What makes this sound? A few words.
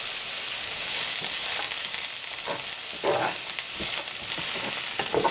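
frying pan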